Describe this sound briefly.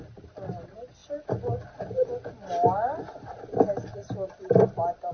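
Indistinct talking in the background, not clear enough to make out, with short knocks and rustles of a stiff paper bag being picked up and handled.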